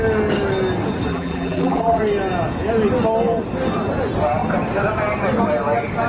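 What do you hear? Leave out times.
Park train rolling slowly with scattered clicks from its wheels and cars, under the loud, overlapping chatter and calls of many people close by.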